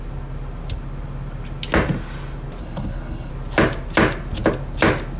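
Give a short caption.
Chef's knife chopping button mushrooms on a cutting board.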